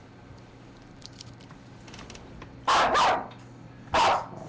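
Chihuahua barking: two sharp barks in quick succession about three seconds in, then a third about a second later.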